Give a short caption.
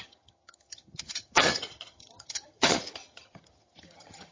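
Gunshots fired at steel plate targets in a cowboy action shooting stage.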